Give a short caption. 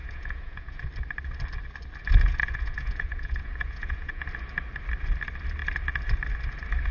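Mountain bike riding fast down a dirt trail, heard from a camera mounted on the bike: wind buffeting the microphone over a steady rumble of tyres and frame on the rough ground.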